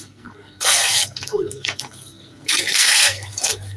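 A hand-forged steel sickle blade slicing through a hand-held sheet of printed paper: three short papery swishes, near the start, about a second in and about three seconds in, the last the loudest. It is a sharpness test of the blade.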